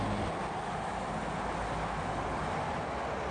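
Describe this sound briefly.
Cars driving slowly past on a street with their engines running.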